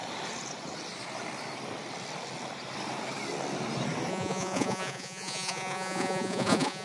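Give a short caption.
Go-kart engines running around a track. Their pitch rises and falls over and over as the karts speed up out of corners, ease off and pass by.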